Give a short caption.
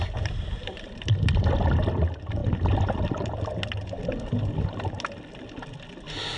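Scuba diver breathing through a regulator, heard underwater.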